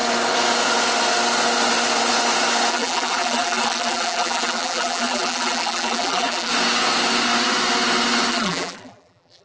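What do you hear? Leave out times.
Countertop blender mixing oil and lye solution with liquid detergent into soap batter, in two runs.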